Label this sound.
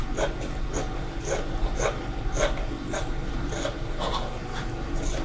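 scissors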